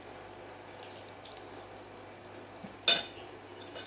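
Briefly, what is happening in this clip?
Aquarium with air bubbles streaming.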